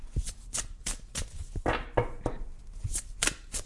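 A tarot deck being shuffled by hand: a run of irregular soft card clicks and slaps, several a second.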